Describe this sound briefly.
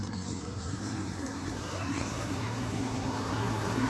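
A longtail boat's Toyota 4A-GE inline-four, fitted with individual throttle bodies and a two-foot exhaust pipe. It runs at low revs.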